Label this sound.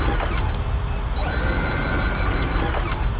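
sliding door motor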